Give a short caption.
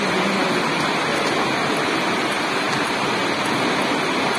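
Steady, even rushing noise with no ball strikes or distinct voices.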